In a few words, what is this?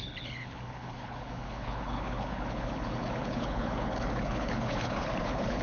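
ship engine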